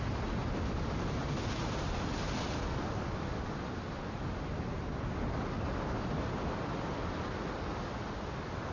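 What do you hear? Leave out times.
Rough surf with waves breaking and splashing, over a steady rush of wind.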